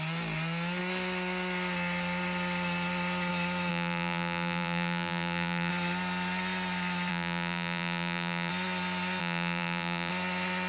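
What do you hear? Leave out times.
Two-stroke chainsaw mounted in a chainsaw mill, starting a lengthwise rip cut through a sycamore log.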